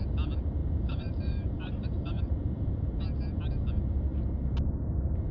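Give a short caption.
A steady deep rumble runs throughout. Over it, faint, thin, unintelligible voices come and go.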